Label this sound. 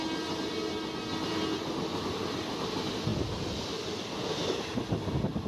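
passing train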